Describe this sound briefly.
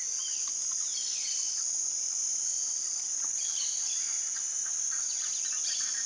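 Steady, high-pitched insect chorus, with scattered short rustles and scratches in dry leaf litter from a nine-banded armadillo rooting for food, and occasional brief chirps.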